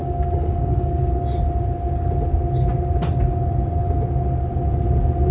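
Locomotive running along the track, heard from inside its cab: a steady low rumble with a steady humming tone over it. One short sharp click a little under three and a half seconds in.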